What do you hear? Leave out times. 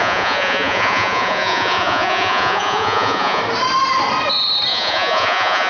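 Live basketball game in a gymnasium: a ball being dribbled on the hardwood court, with players and spectators calling out over one another, echoing in the large hall.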